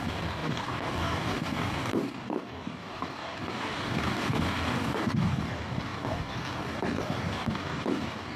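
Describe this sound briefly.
Aerial display fireworks bursting overhead in a dense, irregular barrage of bangs and crackles.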